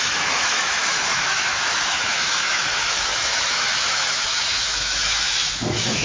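Steam venting under pressure from a metal vessel with a loud, steady hiss; a lower rumble joins it just before the end.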